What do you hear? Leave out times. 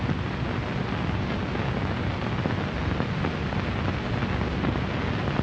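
Steady hiss and rumble of a worn early optical film soundtrack, with no dialogue or distinct sound over it.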